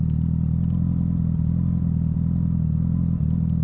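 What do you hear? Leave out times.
Honda CBR1000RR's inline-four engine running at a steady pitch through its Yoshimura exhaust.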